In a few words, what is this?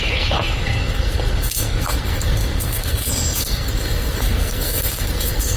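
climbing gear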